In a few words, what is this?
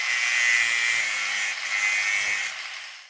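power tool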